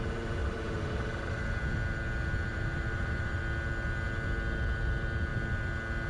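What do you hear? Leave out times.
Tuned Athena 70cc two-stroke engine of a 1967 Zündapp 517 moped running at high revs under load, with heavy wind rush.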